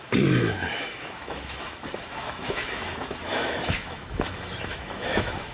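Footsteps and the rustle and small knocks of handled parts as someone walks, opening with a short, loud sound about half a second in.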